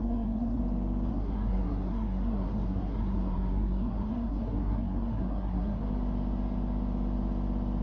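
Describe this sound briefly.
Mini excavator's diesel engine running at a steady throttle while digging out the driveway base.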